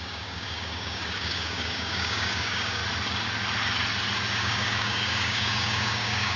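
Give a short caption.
Norfolk Southern GE AC44C6M diesel-electric locomotive passing with a steady engine drone and wheels rumbling on the rails, growing louder as it nears.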